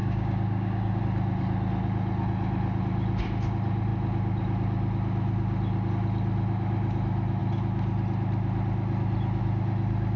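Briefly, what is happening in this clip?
Detroit Diesel 6V92 two-stroke V6 diesel of a 1988 Seagrave fire engine idling steadily.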